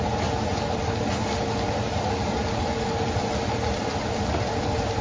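Ground pork with carrots, bell pepper and green peas cooking in a frying pan, a steady sizzle, while a spatula stirs and scrapes through it. A steady hum runs underneath.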